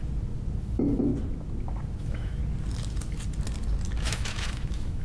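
Handling noise: a soft knock about a second in, then about two seconds of crinkling, rustling sounds.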